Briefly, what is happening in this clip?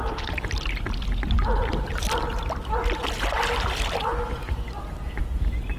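Fishing reel on a bent rod, its drag buzzing in short runs and clicking as a hooked carp pulls.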